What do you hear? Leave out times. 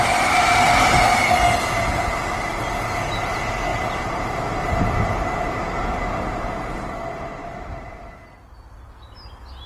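Container wagons of a freight train rolling past on the rails.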